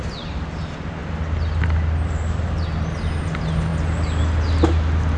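Street ambience: a steady low traffic rumble that grows louder about a second in, with birds chirping in short falling notes and a few light clicks, the sharpest about four and a half seconds in.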